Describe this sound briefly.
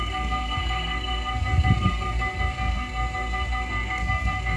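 Warning bells of a Dutch automatic half-barrier level crossing ringing steadily at one unchanging pitch while the red lights flash, over a low rumble of wind on the microphone.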